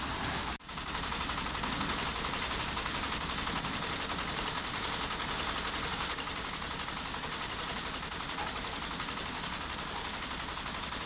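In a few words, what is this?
rice thresher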